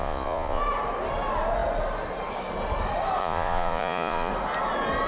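Boxing crowd shouting and cheering, many voices calling out over one another.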